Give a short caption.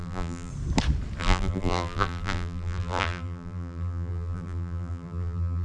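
Footsteps on a paved path, a steady run of short scuffs and knocks over a steady low hum.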